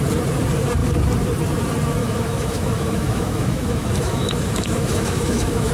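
Honeybees buzzing steadily as they forage on ivy blossom.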